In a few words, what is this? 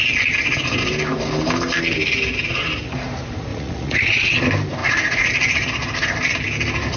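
toothbrush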